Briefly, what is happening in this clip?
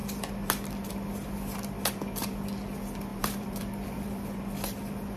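A deck of tarot cards being shuffled by hand, with scattered, irregular clicks and snaps of the cards. A steady low hum runs underneath.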